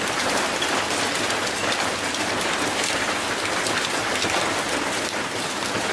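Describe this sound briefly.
Steady rain falling on a concrete path and an old rusty metal gate: an even wash of rain with many individual drops striking.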